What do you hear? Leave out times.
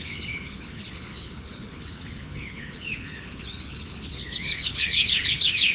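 Many birds chirping and calling at once.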